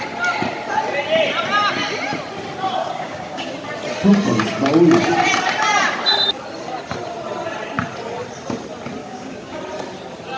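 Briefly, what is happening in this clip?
Sounds of a live basketball game: players and spectators calling out around the court while the ball bounces on the floor.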